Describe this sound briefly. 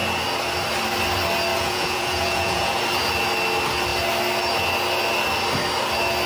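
HART Pet Glide vacuum cleaner running steadily, a motor whine over rushing airflow.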